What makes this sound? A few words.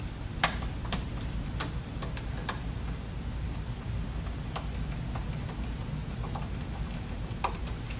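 clamp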